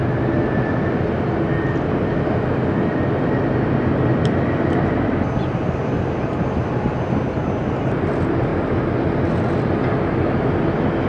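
Steady outdoor background rumble and hiss, even throughout, with no clear single source.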